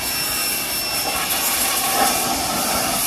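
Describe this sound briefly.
Pressure washer running, its jet blasting grease and degreaser off a tow truck's steel wrecker bed and boom.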